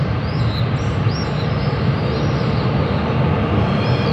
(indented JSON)
{
  "title": "Ville Nouvelle, Tunis, Tunesien - tunis, hotel backyard, eurasian swifts and traffic in the morning",
  "date": "2012-05-02 07:15:00",
  "description": "Recorded early in the morning out of the 2nd floor window into the hotel backyard. The sounds of hundreds of eurasian swifts flying low over the builings while chirping and the traffic and tram sound in the background.\ninternational city scapes - social ambiences and topographic field recordings",
  "latitude": "36.80",
  "longitude": "10.18",
  "altitude": "14",
  "timezone": "Africa/Tunis"
}